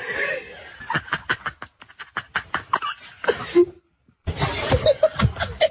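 People laughing and snickering in short, broken bursts. After a brief pause about four seconds in, a louder, rougher stretch of laughter and commotion follows.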